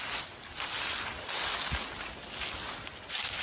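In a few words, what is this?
footsteps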